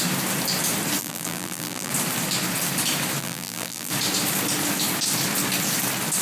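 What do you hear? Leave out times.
Steady light rain pattering on leaves and brick, with many individual drops ticking sharply.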